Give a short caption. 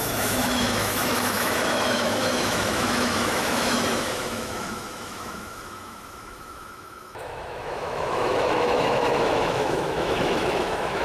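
N-gauge model trains running past on the layout's track, including a measurement train of yellow test coaches.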